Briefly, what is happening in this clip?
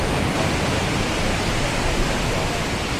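Steady wash of ocean surf on a beach, an even rushing noise with no single wave standing out.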